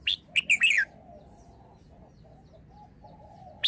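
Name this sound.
bulbul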